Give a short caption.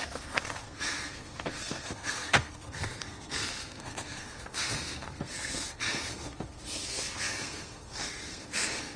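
A person breathing audibly.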